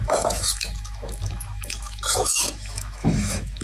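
A person eating noodles: wet slurping and chewing, with the loudest slurp about two and a half seconds in, among light clicks of a fork against a metal bowl.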